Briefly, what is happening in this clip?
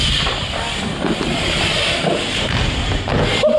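BMX bike tyres rolling over the concrete of a skatepark bowl, a steady rush with light knocks and wind on the microphone.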